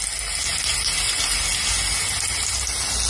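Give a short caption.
Chicken breast pieces coated in egg and corn flour frying in oil in a nonstick pan: a steady sizzle full of small crackling pops, with a few sharp clicks.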